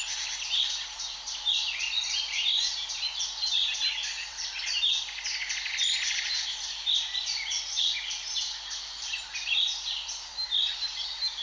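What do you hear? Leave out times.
A chorus of many songbirds singing at once, a dense, continuous mix of overlapping chirps, trills and whistles.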